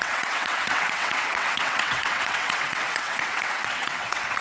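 Audience applauding after a talk, with one nearby person's sharp claps standing out above the crowd at about four to five a second.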